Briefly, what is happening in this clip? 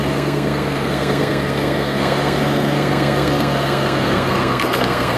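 JCB Fastrac 2155 tractor's diesel engine running steadily as it pulls a trailer loaded with straw bales, growing a little louder as it approaches.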